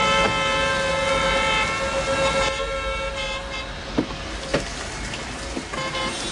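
A car horn held for about three seconds, fading at the end, followed by a few sharp clicks.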